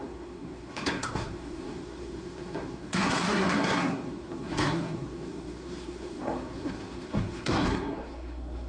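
A kitchen oven door opening with a long scraping swing about three seconds in, a glass baking dish clinking as it is set on the metal rack, and the door shut with a sharp knock about seven and a half seconds in.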